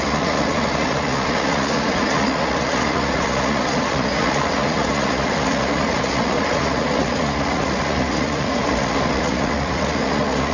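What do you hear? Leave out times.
Volvo B10M Mk2 bus heard from inside the passenger cabin while driving: a steady diesel engine note with rattling from the body.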